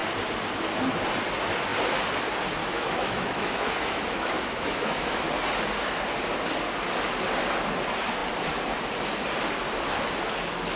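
Steady rushing, sloshing water in an indoor swimming pool, stirred by a swimmer doing breaststroke.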